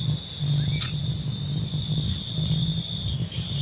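Night-time crickets trilling steadily at a high pitch, with a faint low rumble coming and going underneath and a single brief click about a second in.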